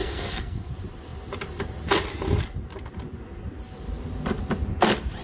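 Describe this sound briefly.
A small power tool running in several short bursts while nuts are taken off a car engine; a few spells are louder than the rest.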